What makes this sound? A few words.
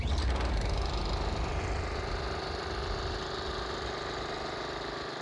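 lawn mower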